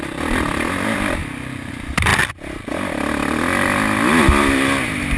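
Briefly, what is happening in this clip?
Dirt bike engine revving up and falling back again and again as the rider accelerates and shifts around a motocross track, picked up by a helmet-mounted camera. Scattered knocks from the bike over bumps run through it.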